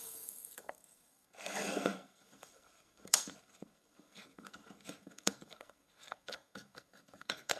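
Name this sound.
pouring into flask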